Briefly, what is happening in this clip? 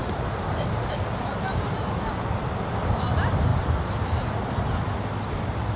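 Steady wind rumble on the microphone.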